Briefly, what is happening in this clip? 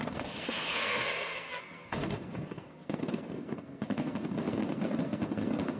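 Aerial fireworks bursting in a rapid, dense run of bangs and crackles.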